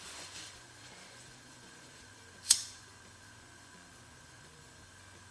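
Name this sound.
lighter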